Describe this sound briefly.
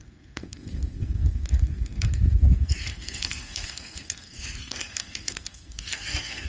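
Rustling and crinkling of hands working among dry leaves, twigs and a plastic bag, with scattered sharp cracks, as fish are skewered on bamboo and set by a campfire.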